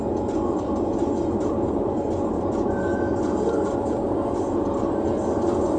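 Steady road and tyre noise with engine hum, heard inside the cabin of a car driving on a highway.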